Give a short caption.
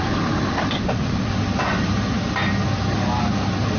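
Steady roar of a commercial gas wok burner and kitchen exhaust hood.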